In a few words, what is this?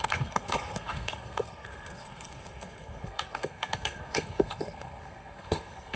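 rebar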